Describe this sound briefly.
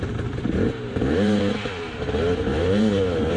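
KTM 300 XC two-stroke dirt bike engine revving up and down over and over while being ridden off-road, with scattered clacks and knocks.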